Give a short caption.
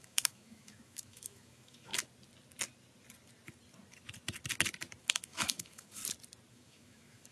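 Floam slime, studded with foam beads, being squeezed and kneaded by hand.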